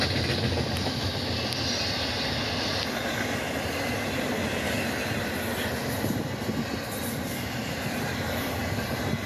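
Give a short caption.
A double-stack intermodal container train rolling past, with a steady rumble and clatter of wheels on rail.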